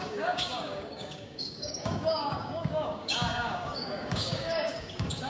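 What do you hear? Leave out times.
Basketball game in a large sports hall: a ball bouncing on the hall floor with many short knocks, amid players' and spectators' shouts.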